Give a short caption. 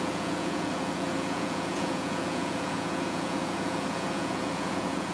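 Steady hum of laundromat machines running, with several fixed tones in it. Short snatches of voices come in a few times.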